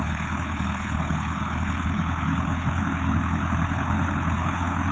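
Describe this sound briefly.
Massey Ferguson 375 tractor's diesel engine running under load as its front blade pushes soil.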